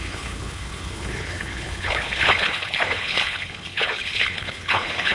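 A person wading through shallow water, the legs splashing with each stride, about two splashes a second. It starts about one and a half seconds in, after a steady low rumble.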